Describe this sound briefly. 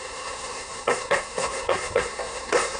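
Chalk writing on a chalkboard.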